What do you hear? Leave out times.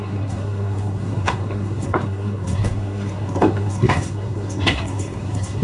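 Wooden rolling pin rolling dough out on a stone board, with irregular light clicks and clinks as the pin moves back and forth, over a steady low hum.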